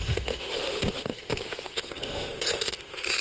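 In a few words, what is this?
ice axe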